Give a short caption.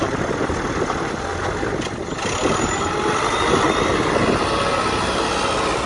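Fiat 80-66 tractor's diesel engine running as it works a front loader.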